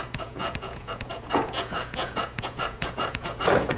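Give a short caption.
Rubber air intake hose being twisted and worked off the throttle body of a Nissan Versa, giving faint rubbing, creaking and small clicks.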